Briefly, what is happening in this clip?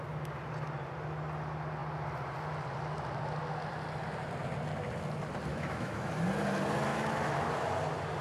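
EMD diesel freight locomotives working hard as they approach, a steady low engine drone that slowly grows louder.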